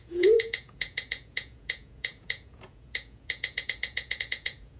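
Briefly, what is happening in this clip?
Rapid phone-keyboard typing clicks in quick runs and bursts.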